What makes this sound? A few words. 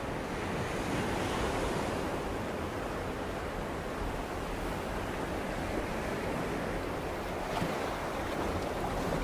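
sea waves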